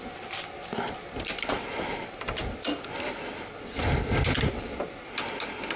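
Socket wrench working the cylinder-head bolts of a VAZ-21126 engine: scattered sharp metallic clicks and clinks as the socket is fitted on each bolt and turned a quarter turn to loosen it. The loudest, fuller knock comes about four and a half seconds in.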